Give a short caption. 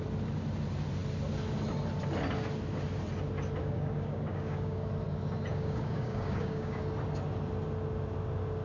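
Amphibious excavator's diesel engine running steadily under load, with a steady whine above the low drone and occasional sharp knocks from the working machine.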